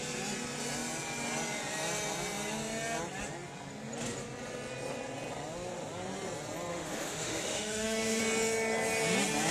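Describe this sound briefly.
Several small two-stroke racing scooter engines running at once, their overlapping whines rising and falling as riders work the throttles and ride past while forming the starting grid.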